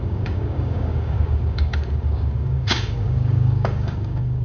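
A few sharp plastic clicks and knocks as the Kyocera M2040dn drum unit is handled, the loudest about two and a half seconds in, over a steady low hum.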